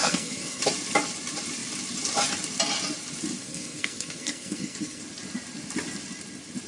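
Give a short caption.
Sliced onions frying in oil in a steel pot, sizzling, while a spatula stirs them and clicks and scrapes against the pot.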